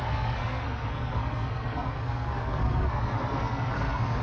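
Steady road and wind noise inside a moving car with a rear side window open, dominated by a heavy low rumble of wind buffeting.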